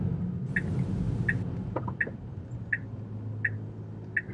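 Tesla turn signal ticking faintly and evenly for a right turn, about one tick every three-quarters of a second, over a quiet low hum.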